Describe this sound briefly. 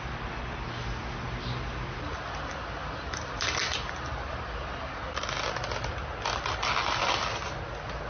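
Irregular clicks and knocks of tableware being handled on a wooden tray: a spoon wrapped in a paper napkin and a bowl are set down.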